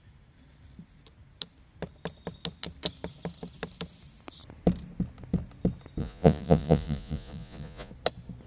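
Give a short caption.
White stone mortar and pestle pounding: a quick run of stone-on-stone strikes, the first few ringing clearly.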